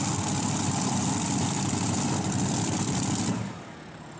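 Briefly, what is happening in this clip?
Modified pulling tractor with several supercharged V8 engines revving up and climbing in pitch as it launches.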